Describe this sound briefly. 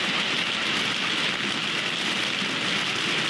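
Model trains running on a 7mm-scale layout.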